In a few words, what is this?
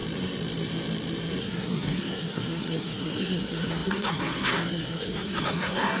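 hand on canvas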